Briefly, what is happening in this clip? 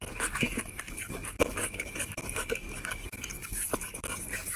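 Close-miked eating by hand: fingers squishing and mixing rice with curry on a plate, and chewing with wet mouth smacks, as a steady stream of small irregular clicks.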